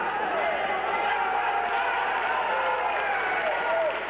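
Indistinct, overlapping voices echoing in a large sports arena, with no single voice clear.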